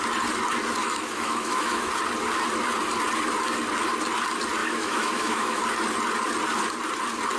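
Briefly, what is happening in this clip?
1Zpresso hand-cranked coffee grinder grinding whole coffee beans.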